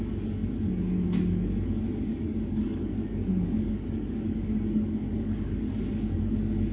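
A steady low rumble with a faint hum in it, which drops away suddenly at the very end.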